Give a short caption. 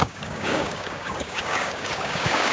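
Sea water splashing and rushing around a small boat, with wind buffeting the microphone.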